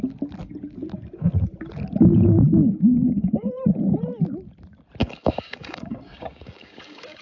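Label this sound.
underwater water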